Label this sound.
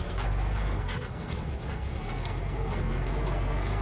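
diesel engine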